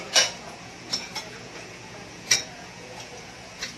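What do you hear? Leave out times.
Spoons and forks clinking and scraping against plates as people eat.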